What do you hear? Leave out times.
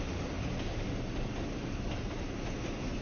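Multi-unit consist of diesel-electric freight locomotives passing close by, their engines rumbling and their wheels running on the rails.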